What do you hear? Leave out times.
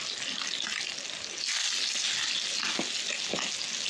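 Fish pieces frying in hot oil in a Trangia 27 frying pan.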